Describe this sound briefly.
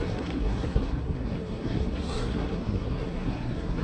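Steady wind buffeting the microphone over the continuous rush of water pouring from a dam spillway, with a few faint clicks.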